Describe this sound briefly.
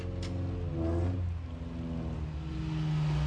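Off-road vehicle engines revving and crawling over logs and rocks.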